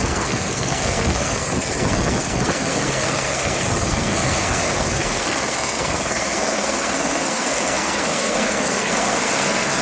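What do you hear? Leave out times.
Firefighting helicopter hovering low over a river to fill its underslung water bucket. Its rotor noise is loud and steady, with a steady high whine.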